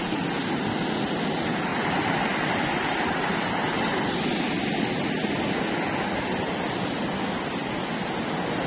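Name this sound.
river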